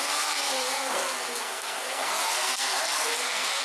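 Burning matchsticks: the faint, soft rush of flames with scattered small crackles, the sharpest one about three quarters of the way through.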